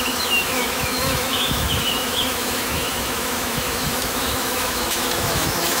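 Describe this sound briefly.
Many honeybees buzzing around an open hive, a steady low hum from bees just shaken in from a package.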